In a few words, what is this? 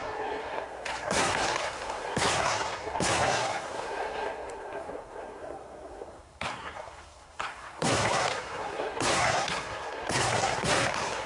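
firework barrage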